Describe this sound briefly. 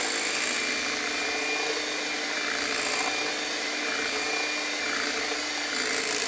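Electric hand mixer running steadily at one speed, its beaters in a glass bowl beating cake batter as the dry flour mixture is added, with a steady motor whine.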